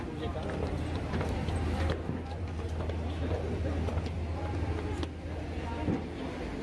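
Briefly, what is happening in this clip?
Steady low machinery hum of a cable car station, with people talking in the crowd over it.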